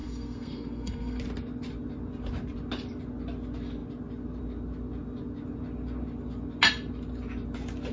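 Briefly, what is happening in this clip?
Dog eating dry kibble from a stainless steel bowl: scattered crunches and small clinks.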